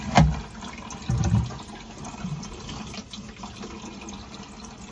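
Concealed toilet cistern being flushed: a sharp clack about half a second in as the pneumatic flush button is worked, a heavier thump about a second later, then steady running water in the cistern.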